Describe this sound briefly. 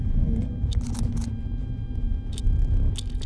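Hand reaming of a steel steering arm: scattered sharp metallic clicks and scraping over a steady low rumble.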